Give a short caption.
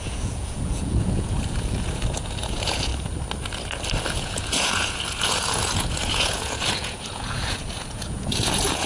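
Footsteps wading through a shallow gravel-bottomed creek: scattered sloshes and splashes of water, a few louder than the rest, over a steady low rumble.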